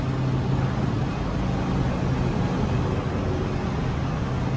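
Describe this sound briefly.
Car engine running as a car drives slowly along the lane, over a steady low hum.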